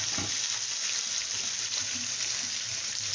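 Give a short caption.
Whole shell-on shrimp frying in hot oil in a pan, a steady sizzle.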